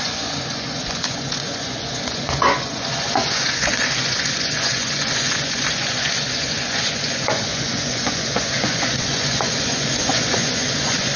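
Minced meat sizzling in hot vegetable oil in a frying pan, the sizzle starting as the meat goes in. A wooden spoon stirring and breaking up the meat gives a few sharp taps against the pan, the loudest about two and a half seconds in.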